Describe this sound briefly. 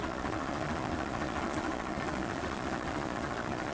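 Steady mechanical hum with a hiss, running evenly without pause.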